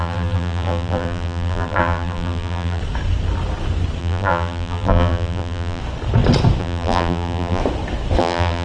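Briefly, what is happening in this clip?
Hydraulic floor jack being pumped to raise the rear suspension toward ride height.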